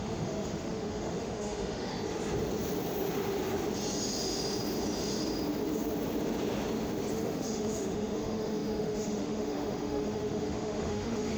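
Seoul Subway Line 2 train running at speed, heard from inside the passenger car: a steady rumble of wheels on rail with a low motor hum. A brief high wheel squeal comes about three and a half to five and a half seconds in.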